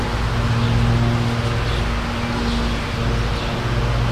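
Steady low machine hum with a hiss behind it, unchanging throughout.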